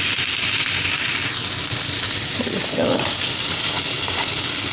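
Chunks of sliced sausage and hot dog sizzling steadily in a dry skillet, searing with no oil, while a spatula stirs and scrapes them around the pan.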